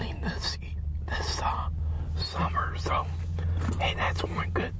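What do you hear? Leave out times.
Whispered speech close to the microphone, in irregular bursts, over a steady low hum.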